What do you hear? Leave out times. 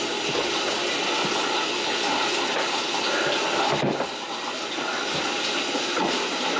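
Water running and splashing in a kitchen sink, with knocks and clatter throughout.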